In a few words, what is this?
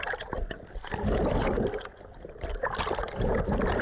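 water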